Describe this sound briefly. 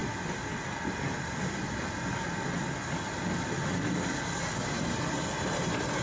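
LMS Ivatt Class 2MT steam tank locomotive No. 41312 drawing near and passing close by, its wheels clattering over the rail joints.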